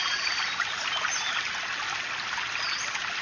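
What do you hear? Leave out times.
Flowing water trickling at a bank, a steady even hiss, with a few short high chirps scattered through it.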